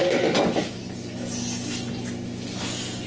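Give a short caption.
Plastic kitchen containers and cupboard doors clattering and knocking as a toddler pulls things out of the lower kitchen cupboards onto a wooden floor.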